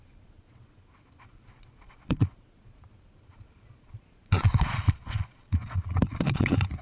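A single sharp knock, then two spells of close scraping and rustling, with a short break between them, as a climber's hands grip and move on rock near a head-mounted camera.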